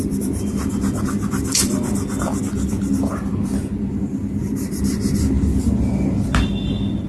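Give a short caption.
Coloured pencil scratching on paper in repeated shading strokes, over a steady low hum.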